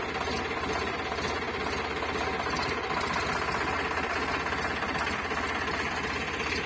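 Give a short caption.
Eicher 5660 tractor's diesel engine running steadily.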